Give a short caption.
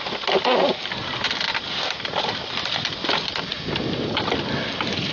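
Airflow buffeting a camera microphone on a hang glider in flight: a steady rush with irregular sharp crackles and pops.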